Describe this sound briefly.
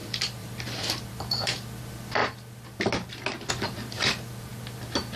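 Hand tools and small metal parts clicking and clacking on a wooden workbench board during jaw harp assembly: about a dozen irregular sharp knocks.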